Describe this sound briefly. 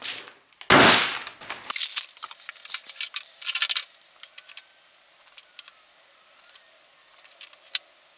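Workbench handling sounds while scouring pads are unpacked, marked and punched.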